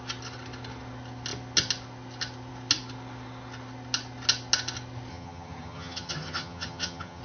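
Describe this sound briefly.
Metal parts of a 1948 Marconi 238 radio's chassis and front panel clicking and clinking as they are handled and fitted together, a scattered string of small sharp clicks.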